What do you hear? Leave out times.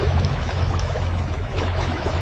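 Seashore ambience.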